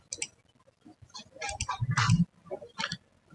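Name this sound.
clicks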